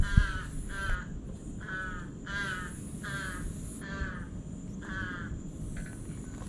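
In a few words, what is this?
crow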